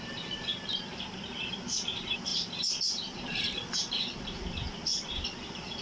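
Small birds chirping in short, scattered calls, busiest from about one and a half seconds in.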